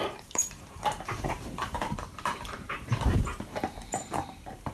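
Two Bernese Mountain Dogs, an adult and a puppy, play-wrestling on a sofa: rustling and scuffling with short soft dog vocalizations, and a low growl a little after four and a half seconds in.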